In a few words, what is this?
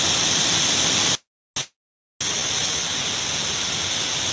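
waterfall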